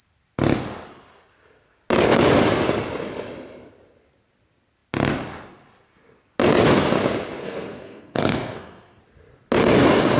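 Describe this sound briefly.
Raccoon Fireworks 'Lion Threat' consumer cake firing its shots one at a time. Each shot is a short launch thump.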